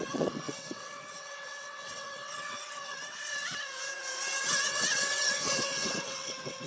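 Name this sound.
RC boat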